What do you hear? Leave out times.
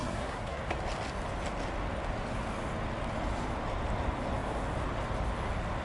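Steady wash of road-traffic noise mixed with wind rush, heard while riding a bicycle.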